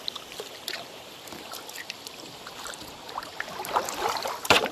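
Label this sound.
canoe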